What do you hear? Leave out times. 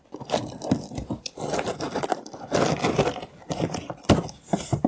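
Cardboard shipping box being opened by hand: irregular scraping, tearing and rustling of cardboard, with sharp clicks.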